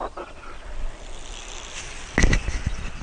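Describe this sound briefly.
Electric motor of a Reely Eraser RC car whining as it speeds up and slows along the tarmac, its pitch gliding up and down.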